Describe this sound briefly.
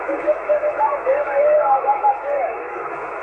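Radio receiver audio from a Yaesu FT-450 transceiver on the 27 MHz CB band in sideband mode.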